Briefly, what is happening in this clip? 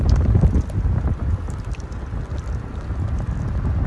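Strong gusty wind buffeting the microphone as a low, uneven rumble, with scattered faint ticks over it.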